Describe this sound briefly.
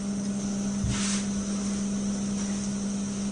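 A steady low hum from a running appliance or motor, with a few sharp knocks and taps from the wooden bread board and rolling pin as the kesra dough is handled.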